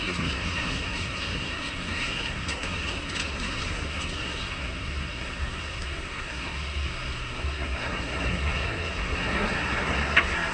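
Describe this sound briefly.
CAT 320E excavator's diesel engine running steadily under work, with its hydraulics, as it handles a stone stockpile. Three short bursts of stone clattering from the bucket stand out over the engine.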